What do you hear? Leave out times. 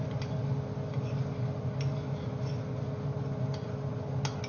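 Steady electrical hum of an induction hob heating a pot of miso soup.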